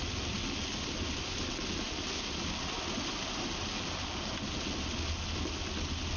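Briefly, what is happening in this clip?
Heavy rain and a car driving on a highway: a steady, dense hiss of rain over the car, with a low road and engine rumble underneath that swells a few times.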